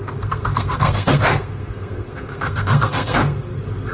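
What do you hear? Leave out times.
Kitchen knife sawing through firm vegetable pieces on a plastic chopping board.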